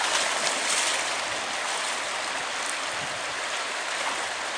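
Shallow river running over riffles: a steady rush of flowing water.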